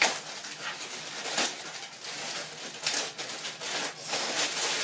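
A clothing parcel being opened by hand: irregular rustling and crinkling of packaging, with louder tearing or crumpling swells about every second and a half.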